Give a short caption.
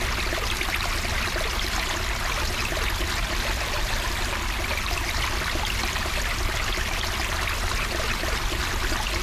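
Steady rushing hiss with a low hum underneath, starting a moment in and holding level without change.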